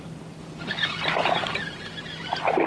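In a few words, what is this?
fishing reel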